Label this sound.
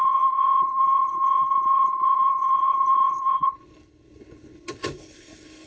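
tape recorder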